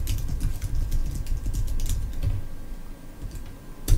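Typing on a computer keyboard: a quick run of keystroke clicks that thins out after about two and a half seconds.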